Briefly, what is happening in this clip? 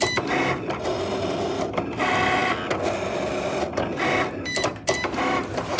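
Cricut Explore Air 2 cutting machine cutting chipboard parts: its motors whirr as the blade carriage and mat move in short runs, changing pitch with each move and stopping briefly now and then.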